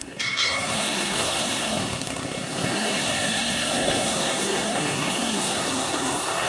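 Small single-cylinder pit bike engine revving hard and unevenly, its pitch rising and falling, with a throttle said to be stuck. The revs drop briefly just after the start, then climb again, sweeping up near the end as the bike pulls away.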